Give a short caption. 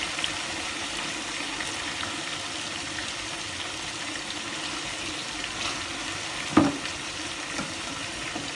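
Chicken drumsticks sizzling steadily as they fry in oil in a steel wok.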